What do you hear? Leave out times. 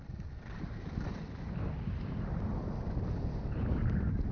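Wind rushing over the microphone of a skier's camera at speed.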